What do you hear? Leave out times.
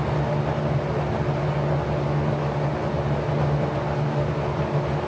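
Packard 99319 single-speed 1/5 hp electric motor running at about 1050 rpm, spinning a LAU 20-inch four-blade, 27° pitch propeller: a steady hum with an even rush of moving air.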